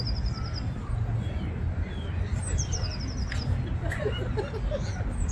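A small songbird sings a short, high trill that steps down in pitch, repeating it about every three seconds, over a steady low background rumble.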